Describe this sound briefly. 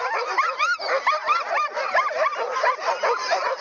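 A pack of sled dogs barking and yipping all at once: a continuous din of many overlapping voices with no pause, the clamour of mushing dogs straining on their chains and eager to run.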